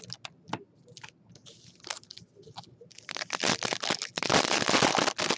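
Foil wrapper of a Topps Stadium Club baseball card pack crinkling and crackling as it is torn open and the cards are slid out. The crackling is sparse at first and densest and loudest from about three and a half to five and a half seconds in.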